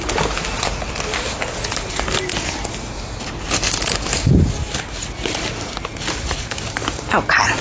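A plastic zip-top bag crinkling and rustling as it is pulled down over a cutting in a plastic cup, with one dull thump about halfway through.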